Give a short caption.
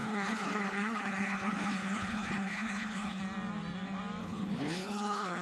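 85cc two-stroke motocross bikes racing through a corner, engines revving up and down as they shift and brake.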